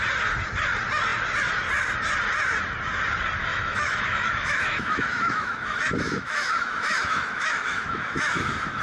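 A flock of crows cawing continuously, many calls overlapping into a steady din.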